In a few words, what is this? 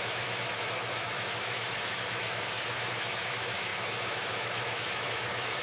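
train horn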